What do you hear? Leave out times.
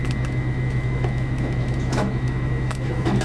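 Steady low electric hum with a thin high whine from the cooktop heating a frying pan of oil, with a few sharp clicks scattered through.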